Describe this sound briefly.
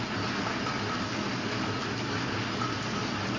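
Candy pillow-packaging (flow-wrap) machine running steadily, a dense even mechanical noise with a low hum and a faint steady whine.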